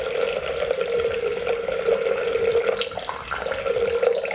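Sweet red wine poured in a steady stream from a glass bottle into a Thermomix's steel mixing bowl.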